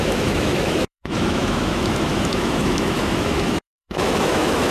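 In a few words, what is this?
floodwater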